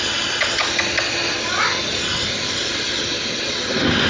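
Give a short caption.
Vacuum cleaner running with its wand nozzle pressed into a longhaired cat's fur: a steady airflow hiss that swells and wavers as the nozzle moves through the coat.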